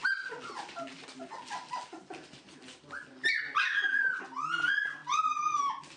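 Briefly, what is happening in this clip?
A litter of three-week-old puppies whimpering and yipping.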